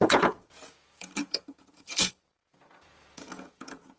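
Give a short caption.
Small metal parts of a ShKAS machine gun being handled and set down on a hard work surface: irregular clinks and knocks, a few of them ringing briefly.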